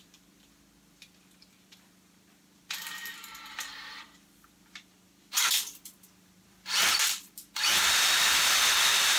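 Cordless drill spinning a chimney-sweep brush on a flexible rod: a few short bursts, then from about seven and a half seconds in it runs steadily with the brush spinning.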